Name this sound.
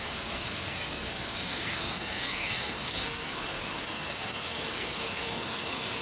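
insects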